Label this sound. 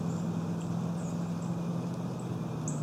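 engine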